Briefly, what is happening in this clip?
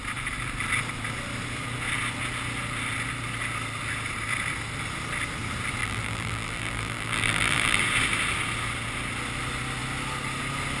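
Quad (ATV) engine running steadily as it is ridden over a gravel track, its note shifting with the throttle, with tyre and wind noise.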